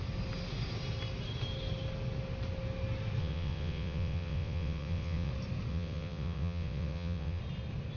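Steady low rumble of background noise with a faint steady hum above it.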